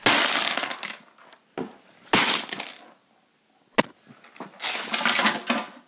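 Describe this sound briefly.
Wooden chessboard being knocked over, its chess pieces clattering and scattering in several separate bursts of crashing and rattling.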